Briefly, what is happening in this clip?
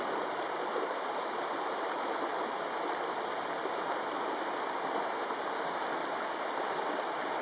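Shallow rocky creek rushing over boulders in small rapids and riffles: a steady, even rush of flowing water.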